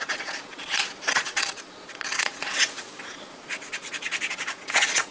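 Scissors cutting a sheet of white paper: irregular short snips with the paper rustling, in clusters with pauses between them, the sharpest snip about half a second in.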